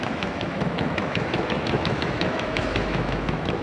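Quick, even hoofbeats of a Colombian trocha mare on the wooden sounding board (tabla), several sharp clicks a second. They stop just before the end.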